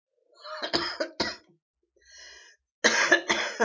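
An older woman coughing in two bouts, the second louder and in quick strokes, with a short breath between. The coughing is brought on by the vapour of a sub-ohm vape, which she says makes her cough, her eyes stream and her nose run every time.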